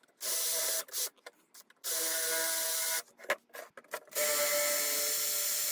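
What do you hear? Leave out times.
DeWalt cordless drill boring into a clamped steel bar: two short runs.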